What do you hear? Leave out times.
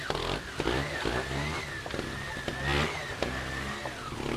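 Trials motorcycle engine revving in bursts, its pitch rising and falling.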